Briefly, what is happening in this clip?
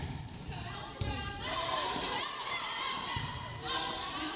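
Girls' volleyball match in a gymnasium: overlapping voices of players and spectators calling and cheering, echoing in the hall, with a few dull thumps of the ball being hit or striking the floor.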